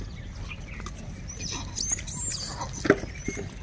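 Short animal calls over a low steady rumble, with a sharp knock about three seconds in.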